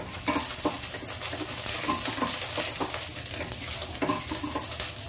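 Red onion pieces sizzling in hot cooking oil in a stainless steel pan, stirred with a wooden spatula that knocks and scrapes against the pan many times.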